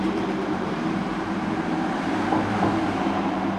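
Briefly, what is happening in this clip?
A heavy engine running nearby.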